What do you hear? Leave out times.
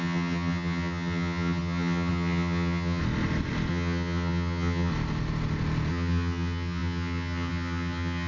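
Ducati 996's L-twin engine running at steady revs.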